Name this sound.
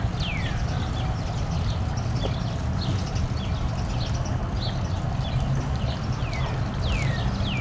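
bird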